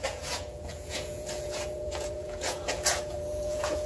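Scattered light clicks and rustles, irregular and a few per second, over a steady faint hum.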